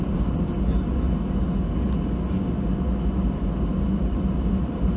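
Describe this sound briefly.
Steady cabin noise of an Airbus A319 taxiing, heard inside the cabin over the wing. Its two CFM56 engines run at low taxi thrust, giving an even drone with a low hum.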